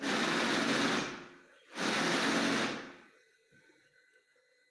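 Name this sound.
sewing machine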